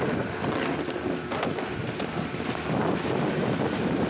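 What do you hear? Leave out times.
Wind noise on a phone microphone while snowboarding, with the board scraping over packed snow and several short knocks from the phone being handled.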